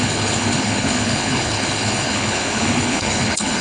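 Steady noise of a fish tub's aeration: air bubbling through the water, with the low hum of the pump. A single sharp click about three and a half seconds in.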